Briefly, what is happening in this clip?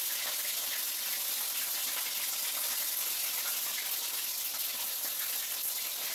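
Oil sizzling in a frying pan as food fries: a steady hiss with small crackles.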